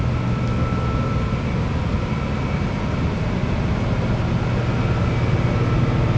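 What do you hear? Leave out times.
Volkswagen MK8 GTI's turbocharged 2.0-litre four-cylinder engine idling, a steady low hum that swells slightly a couple of times.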